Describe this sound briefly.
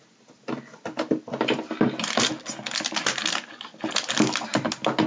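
A stethoscope's cardboard box and its packaging being handled and opened by hand.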